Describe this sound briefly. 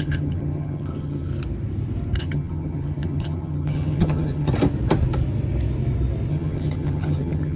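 Kitchen prep handling sounds: minced garlic and onion tipped from a container into a ceramic bowl, and a plastic sauce sachet being handled, with scattered sharp clicks and taps over a steady low hum.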